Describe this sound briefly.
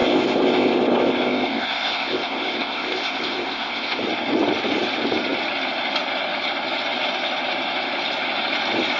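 Maxxi Bimo 102 rice combine harvester running as it harvests, its engine and threshing machinery growing steadily louder as it comes closer.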